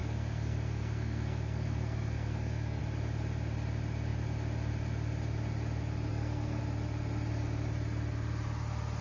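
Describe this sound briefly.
Steady drone of a light plane's piston engine and propeller, heard inside the cabin in level flight.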